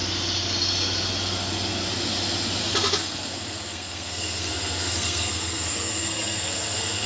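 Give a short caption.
Heavy diesel truck engines running close by as trucks pass, a steady low drone with tyre and road noise.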